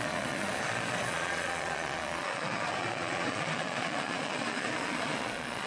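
DB class 633 (Pesa Link) diesel multiple unit running along the platform: a steady engine hum under a wash of running noise, which changes character about two seconds in.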